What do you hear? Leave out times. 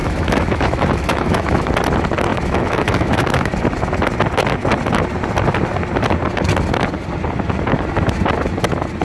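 Cruiser motorcycle riding at road speed, its engine and tyre noise mixed with wind buffeting the microphone in frequent gusts.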